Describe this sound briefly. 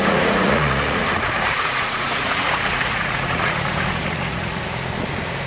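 Compact pickup truck's engine revving hard as it churns through deep mud, the revs surging and dropping several times over a steady rush of spinning tyres and flung mud. It is the sound of a truck fighting to keep moving in the mud.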